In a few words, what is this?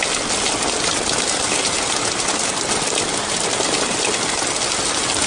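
rain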